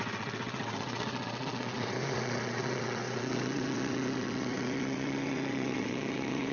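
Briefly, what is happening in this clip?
Small gas engine of a Frontier OS23 portable band sawmill running steadily as the band blade cuts through a white oak log.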